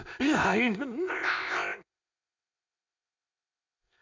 Sound effects > Human sounds and actions
Leidende Schreie Normal
A few screams from me for our torture scene in an Horrormaze.
fear, horror, pain, painfull, scream, screaming